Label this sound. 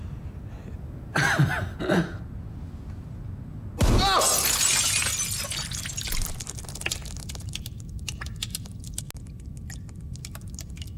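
breaking glass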